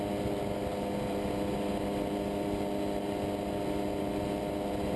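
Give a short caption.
Weight-shift microlight trike's engine and propeller droning steadily in flight, holding one even pitch with no revving up or down.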